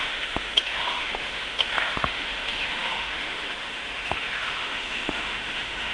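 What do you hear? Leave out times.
Beef liver pieces and spices sizzling in hot oil in a metal pot while a spatula stirs them, scraping and knocking against the pot in frequent sharp clicks. This is the dry-frying (bhuna) stage, the curry being browned down before water is added.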